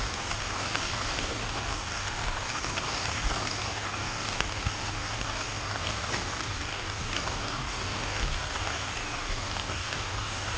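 Steady rain falling, with many small sharp drop hits close by.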